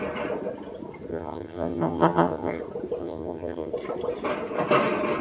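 Beer running from a siphon tube through a bottling wand into glass beer bottles, with light glass clinks and one sharp clink partway through as the wand is worked between bottles.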